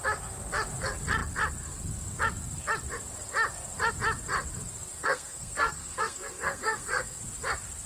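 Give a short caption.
Young German Shepherd barking over and over in quick strings of short, high barks with brief pauses, as it is worked up by the handler's agitation in bitework. A steady low rumble runs underneath.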